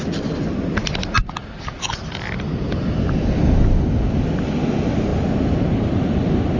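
Ocean surf washing and breaking against a rock shelf, with wind rumbling on the microphone. The surge swells up about three to four seconds in, and a few sharp clicks and knocks come in the first two seconds.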